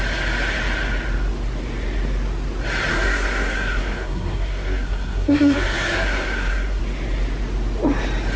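A woman in labour breathing slowly and deeply: three long breaths, about three seconds apart. A short low vocal sound comes partway through the third breath, and another brief one follows near the end.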